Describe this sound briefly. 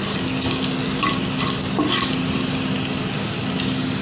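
Oil sizzling in a frying pan as cashews, urad dal and mustard seeds fry in a tempering. A wooden spatula stirs them, scraping and tapping the pan a few times.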